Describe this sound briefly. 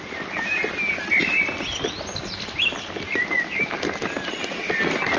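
Small birds chirping repeatedly, over irregular clicks and knocks of movement close to the microphone.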